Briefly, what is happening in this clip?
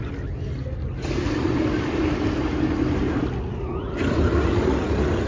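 Radio-controlled 4x4 scale truck driving through muddy water: its small electric motor runs while water sloshes and trickles around it.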